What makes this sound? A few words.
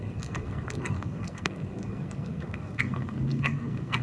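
kitten eating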